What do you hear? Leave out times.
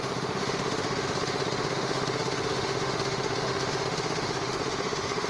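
Engine-driven 350-litre pan concrete mixer running steadily, its engine giving a constant chugging drone while the paddles turn through the sand-cement mix.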